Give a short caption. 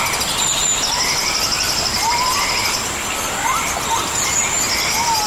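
Rainforest ambience.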